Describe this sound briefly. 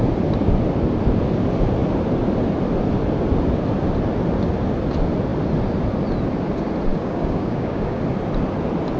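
Ocean surf breaking on a sandy beach, a steady wash of noise, with wind rumbling on the microphone.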